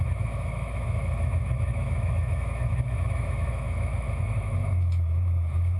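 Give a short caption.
Onboard sound of a sport motorcycle at speed on a racetrack.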